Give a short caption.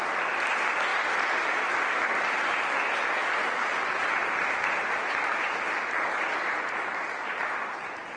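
Audience applauding steadily.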